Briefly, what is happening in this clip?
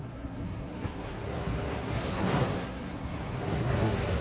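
Heavy ocean swell breaking and washing over a flat rocky shelf at low tide, the surf swelling and fading.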